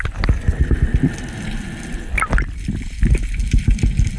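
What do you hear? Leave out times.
Water sloshing and gurgling against an underwater camera housing as a spearfisher swims.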